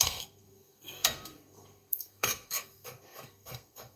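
Metal ladle stirring thick rice-pudding cream in a stainless steel pot, with a few knocks and scrapes of the ladle against the pot.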